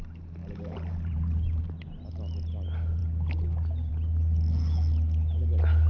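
River water swirling and lapping close to the microphone over a steady low rumble, which grows slightly louder toward the end. Faint bird chirps, and a brief high hiss about five seconds in.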